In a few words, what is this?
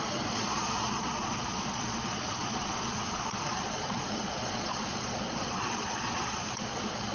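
background noise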